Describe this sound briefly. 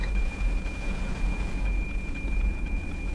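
NOAA 18 weather satellite's APT image signal, demodulated in narrow FM on a software-defined radio: a steady high tone with a regular tick-tock beat over faint static.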